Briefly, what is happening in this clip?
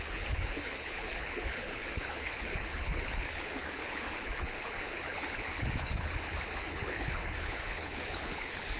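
Shallow stream running over stones, a steady babbling wash of water.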